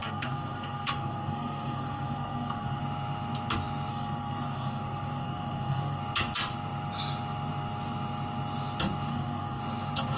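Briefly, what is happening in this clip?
A mini vertical machining centre cutting 6061 aluminium under coolant.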